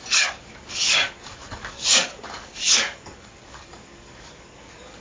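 Four short, forceful hissing exhalations, about a second apart: the sharp breaths pushed out with strikes while drilling Muay Thai elbow and knee combinations.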